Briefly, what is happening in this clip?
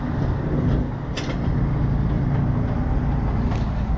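Train running along the track, heard from inside the carriage.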